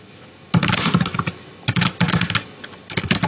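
Typing on a computer keyboard: three short runs of keystrokes with brief pauses between them.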